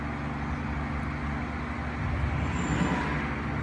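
Steady low rumble of road traffic with a constant hum, swelling briefly about two and a half seconds in.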